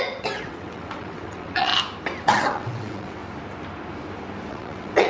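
Women coughing and clearing their throats in about four short, sudden fits after swallowing a spoonful of a foul-tasting liquid.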